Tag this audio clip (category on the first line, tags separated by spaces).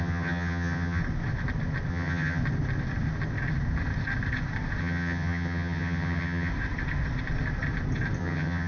Soundscapes > Nature
artistic-intervention nature raspberry-pi sound-installation natural-soundscape Dendrophone field-recording phenological-recording alice-holt-forest soundscape data-to-sound modified-soundscape weather-data